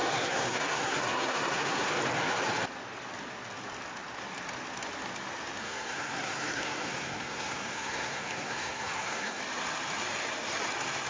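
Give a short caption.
HO-scale model train, a Jouef BB 67349 locomotive with its coaches, running on the track close by: a steady whirring and rattling of the motor, gears and wheels.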